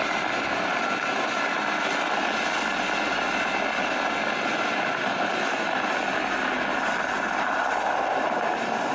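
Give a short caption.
Sea-Doo jet ski running at speed across the water: a steady engine drone mixed with rushing water.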